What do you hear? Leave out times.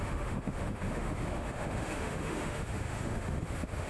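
Motorcycle engine running at riding speed, mixed with heavy wind noise on the microphone. A steady engine hum comes and goes a few times.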